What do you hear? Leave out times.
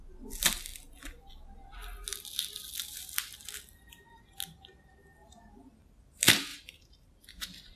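Crisp fried sweet potato balls being pulled apart by hand, with short crackling tears and one sharp snap.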